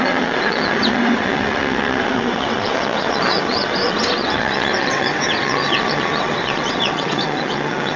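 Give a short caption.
Newly hatched chicks peeping.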